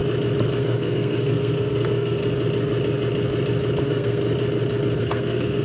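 Steady machine hum with a constant tone, unchanging throughout. A few faint clinks of a metal spoon against a stainless steel bowl as dough is mixed.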